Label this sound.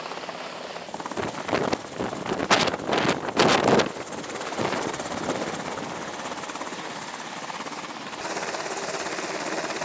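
helicopter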